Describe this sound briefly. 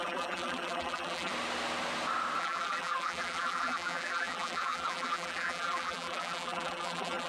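Steady drone of a light aircraft's piston engine and propeller, heard from inside the cabin, with a few steady low hums.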